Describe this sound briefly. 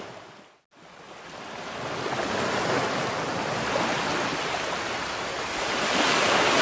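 Small waves breaking and washing up a sandy beach.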